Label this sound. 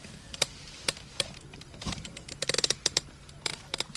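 fishing gear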